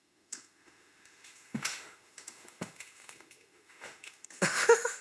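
Metal crutches clinking and knocking against the floor during a crutch-flip trick, with a few sharp knocks and a louder clatter near the end, mixed with a short vocal sound as the trick goes wrong and he loses his balance.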